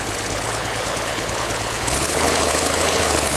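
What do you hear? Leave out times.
Allis-Chalmers WD-45 Diesel tractor's six-cylinder diesel engine running as the tractor is driven slowly.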